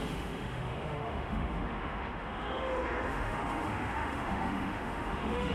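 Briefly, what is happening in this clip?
City street ambience beside a wide, busy avenue: steady traffic of cars and buses passing, with passers-by talking.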